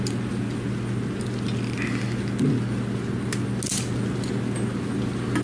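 Hand wire stripper clicking as it grips and strips the insulation off a 12-gauge wire: two sharp clicks, one just before the four-second mark and one near the end, over a steady low hum.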